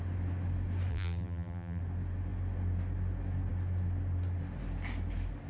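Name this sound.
diesel train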